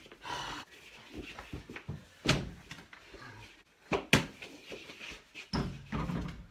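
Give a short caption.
A mini basketball thumping on a wooden floor and banging off a wall-mounted mini hoop's backboard and rim during one-on-one play: about eight sharp, irregular thumps and bangs.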